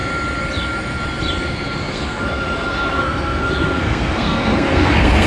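Small electric minibus approaching and passing close by, its tyre and motor noise swelling to its loudest near the end. Earlier, short high chirps repeat about every second over a faint steady whine.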